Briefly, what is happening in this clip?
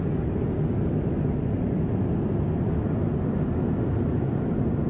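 Steady low cabin rumble inside a Boeing 787-9 airliner in flight: engine and airflow noise running on without a break.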